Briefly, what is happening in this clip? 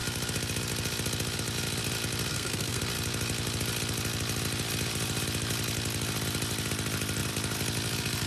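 Petrol string trimmer engine running just after a pull start, at an uneven idle that sags in pitch a couple of times.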